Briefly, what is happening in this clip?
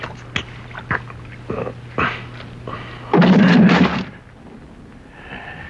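Bathwater in a tub: small splashes and drips over a steady low hum.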